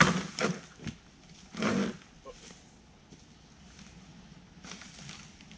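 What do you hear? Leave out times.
A man grunting and breathing hard with effort while hauling an electric scooter over a fallen log, in several separate bursts, with a few knocks and rustles of leaf litter.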